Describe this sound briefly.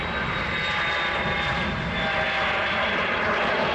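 Dassault Falcon 900EX's three Honeywell TFE731 turbofans at takeoff power through the takeoff roll, rotation and climb-out.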